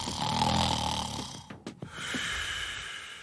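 A sleeping man snoring: one loud buzzing snore lasting about a second and a half, then a long, quieter breathy exhale.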